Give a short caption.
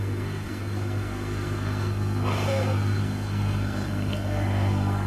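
An engine running steadily at an even speed, a low humming drone.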